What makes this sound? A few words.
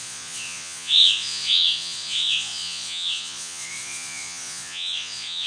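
bird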